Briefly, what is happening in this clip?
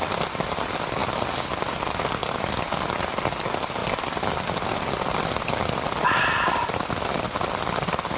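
Steady rain falling on a tent, heard from inside it as an even hiss.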